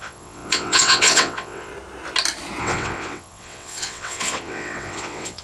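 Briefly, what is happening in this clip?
Metal clicks and scrapes of a small steel spanner working the nuts on an aluminium sensor bracket, in short clusters.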